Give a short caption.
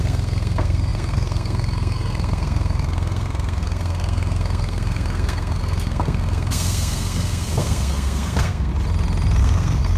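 Scania N270UD Omnidekka double-decker bus heard from the upper deck on the move: its five-cylinder diesel engine drones steadily.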